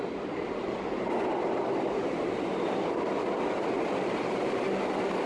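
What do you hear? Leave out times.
Kawasaki R62 New York City subway train approaching through the tunnel and pulling into the station.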